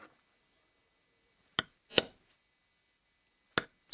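A mallet strikes a camouflage leather-stamping tool into a holster's leather on a granite slab, giving short sharp knocks. Two come close together a little under two seconds in, and a third near the end.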